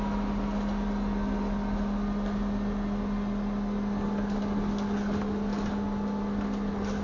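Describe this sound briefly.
Electric trolleybus running along the road, heard from on board.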